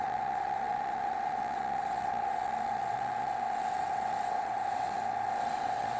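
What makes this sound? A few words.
pressure washer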